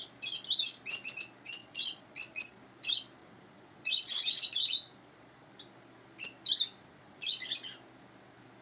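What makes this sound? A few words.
bird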